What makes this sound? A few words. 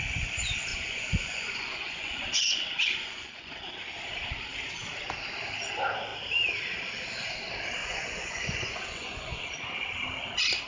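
parakeet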